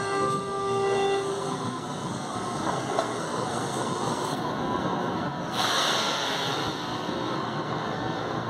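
Metro train standing at the platform: a steady warning tone sounds and stops about one and a half seconds in, over the station's constant rumble. About five and a half seconds in there is a short burst of hissing air.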